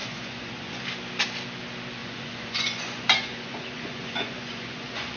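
A few light, sharp metallic clinks from tools and metal being handled, the loudest a bit past the middle, over a steady low hum.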